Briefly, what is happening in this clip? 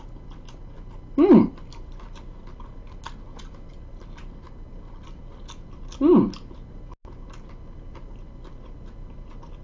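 A person chewing pizza close to the microphone: small wet mouth clicks and smacks throughout.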